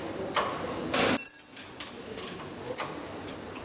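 Several sharp metal-on-metal clinks and knocks from hand tools and metal parts during work on an electric motor's chain drive, the loudest a ringing clink about a second in, then a few lighter clinks near the end.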